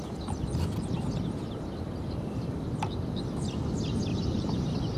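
Steady low rumble of storm wind with many quick, high bird chirps over it, and a single sharp click about three seconds in.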